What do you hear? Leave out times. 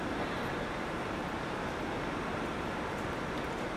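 Steady city street traffic noise: an even din of passing vehicles with no single distinct event.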